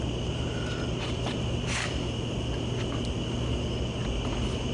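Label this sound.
brake spring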